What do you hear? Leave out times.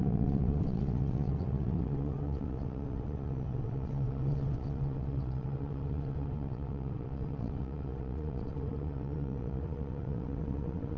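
MAN NÜ 280 (Lion's City A20) city bus running under way: the diesel engine's steady drone with a thin whine from the ZF automatic gearbox.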